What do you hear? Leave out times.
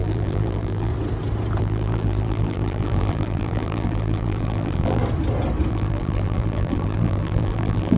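Hummer H3 engine running at a slow crawl with a steady low drone as the truck eases down a rocky trail. A few louder thumps break in.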